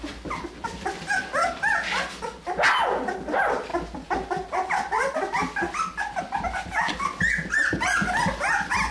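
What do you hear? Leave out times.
A litter of 16-day-old puppies whining and yelping together.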